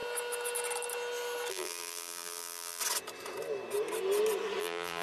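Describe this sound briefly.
A wooden knife blank being sanded by hand, with the abrasive rubbed back and forth over the wood in short quick strokes.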